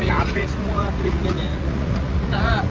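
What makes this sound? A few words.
traffic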